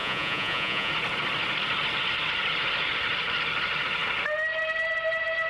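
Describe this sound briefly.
Unrebuilt Bulleid Battle of Britain class 4-6-2 steam locomotive working a train, its steady exhaust and running noise slowly growing louder as it approaches.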